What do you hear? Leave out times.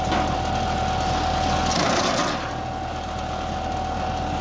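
Engine-driven firewood processing machine running steadily with a steady whine.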